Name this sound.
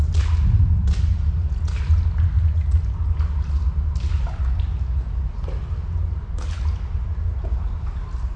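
footsteps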